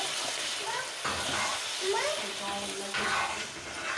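Chicken pieces in a tomato masala sizzling in a non-stick pan on high heat as a spatula stirs them, with two sharp knocks of the spatula against the pan, about a second in and about three seconds in. The sizzle is the liquid being cooked off.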